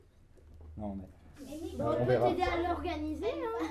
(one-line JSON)
{"title": "Court-St.-Étienne, Belgique - La Chaloupe", "date": "2015-03-23 16:15:00", "description": "La Chaloupe, meaning the small boat, is a ludic place where children can express themselves.", "latitude": "50.65", "longitude": "4.57", "altitude": "62", "timezone": "Europe/Brussels"}